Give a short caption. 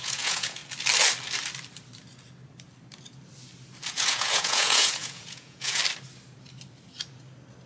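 A thin wrapper sheet from a sticker pack crinkling as it is handled.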